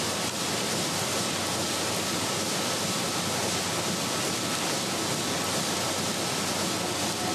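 Steady, loud machine roar at the grain bin, with a faint high whine held throughout.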